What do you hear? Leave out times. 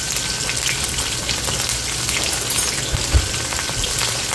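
Chopped onions frying in hot oil in a pot, sizzling steadily with frequent small crackles and pops as they brown.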